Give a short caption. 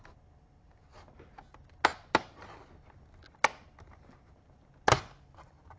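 Plastic retaining clips of a laptop's bottom access cover snapping loose as it is pried off.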